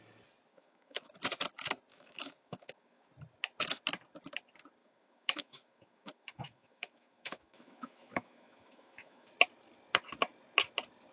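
Metal kitchen tongs clicking and tapping against the tray in quick, irregular clusters of sharp clicks as baked chicken wings are picked up and turned over on the parchment.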